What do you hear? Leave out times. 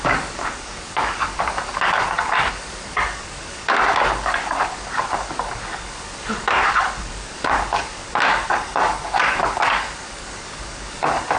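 Wooden test blocks clacking as they are picked up and set one by one into the slots of a Minnesota Spatial Relations Test formboard.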